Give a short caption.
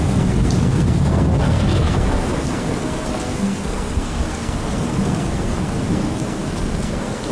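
Rain falling with rolling thunder.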